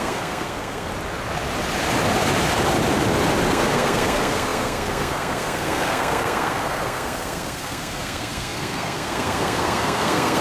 Waves and tides, Small beach
Zoom H6 + Rode NT4